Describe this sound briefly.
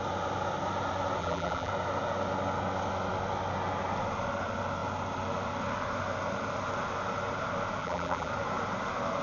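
JFS100-13 small gas-turbine engine driving the propeller of a homebuilt light aircraft, running steadily while the plane taxis.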